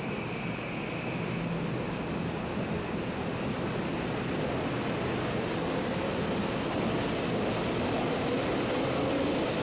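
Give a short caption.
Tokyo Metro 18000 series electric train departing and accelerating, with the whine of its Mitsubishi SiC VVVF inverter and traction motors gliding up in pitch over the rumble of wheels on rail.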